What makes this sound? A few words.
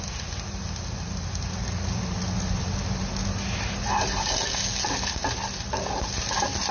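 frying garlic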